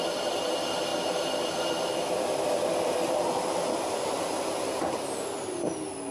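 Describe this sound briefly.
A century-old Karger bench lathe, its motor on a frequency drive, running at about 300 RPM while a negative-rake insert takes a light facing cut across a cast-iron brake disc: a steady whine of several tones over the hiss of the cut.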